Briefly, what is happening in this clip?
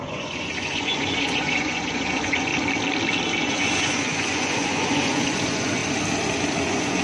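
Chopped onions and green chillies frying in hot oil on a large flat tawa.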